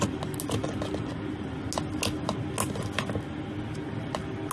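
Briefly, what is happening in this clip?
Slime being poked, squeezed and kneaded by hand, giving a string of sharp, irregular clicks and pops as air pockets in it burst.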